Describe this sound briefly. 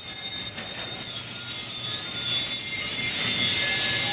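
Freight train of tank wagons rolling past, the wagons' wheels rumbling and clattering on the rails.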